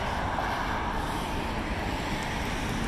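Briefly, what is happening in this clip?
Road traffic passing.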